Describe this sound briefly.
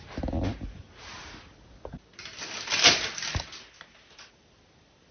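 Handling noise at a work desk: a few light clicks and knocks among soft rustles.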